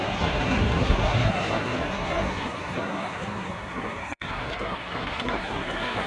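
Jet engine noise of Airbus A321neo airliners on approach with landing gear down: a steady, even rush of sound, heaviest in the low end early on. About two-thirds of the way through, the sound cuts out for an instant and resumes with a second approaching airliner.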